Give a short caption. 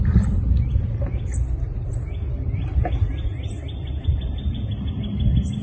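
Birds chirping.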